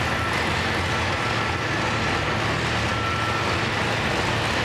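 Engines idling steadily at a truck-pulling track: a low, even rumble with no revving.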